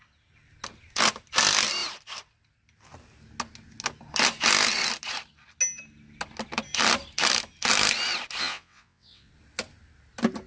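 Cordless impact wrench hammering in several short bursts, breaking loose and spinning out the oil pump mounting bolts on a John Deere 6466 diesel engine block.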